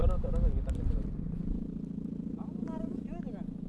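An Indonesian sound kite's hummer (sendaren) droning steadily in a loud, low, buzzing tone.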